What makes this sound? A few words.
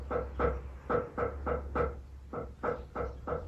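knocking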